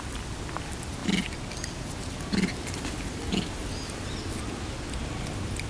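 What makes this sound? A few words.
macaque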